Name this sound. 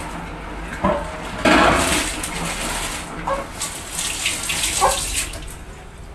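water tap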